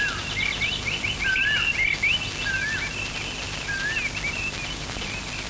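Birdsong over a steady faint hiss: one bird repeats a short wavering whistle four times, about every second and a half, while others chirp at a higher pitch.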